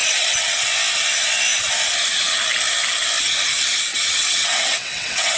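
Bench grinder running with a cast copper ingot pressed against its spinning wheel, a steady grinding hiss as the bar's oxidised surface is worked off. The contact eases off briefly about four and a half seconds in, then resumes.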